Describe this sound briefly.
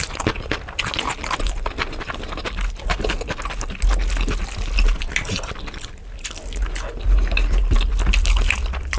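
Close-miked eating sounds at double speed: rapid wet chewing and mouth smacks as rice and chicken curry are eaten by hand, a dense run of small irregular clicks throughout.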